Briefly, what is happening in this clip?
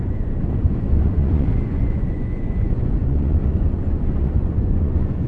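Airflow buffeting the microphone of a handheld camera on a tandem paraglider in flight, a steady rumbling rush with a faint steady high tone above it.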